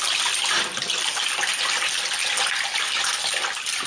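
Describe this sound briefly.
A hand swishing and splashing through water in a plastic bowl, mixing in sugar and eggs to dissolve them: a steady wet sloshing full of small splashes.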